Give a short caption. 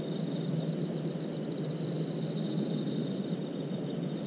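Night insects such as crickets chirping in a high, pulsed trill that runs in long stretches with short breaks, over a steady low hiss.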